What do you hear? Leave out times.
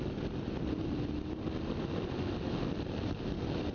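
BMW F650ST motorcycle's single-cylinder engine running steadily at cruising speed, mixed with heavy wind buffeting on the microphone.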